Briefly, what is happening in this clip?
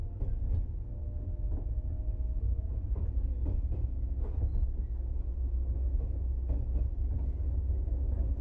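Cabin sound of a JR 415 series 100 subseries electric multiple unit under way, with a steady low rumble and scattered clicks of wheels over rail joints.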